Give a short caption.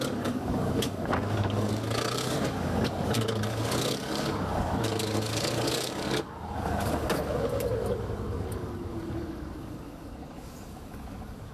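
Scania V8 truck engine, tuned past 1000 hp with a changed turbocharger and a heavily modified exhaust, revving hard under way.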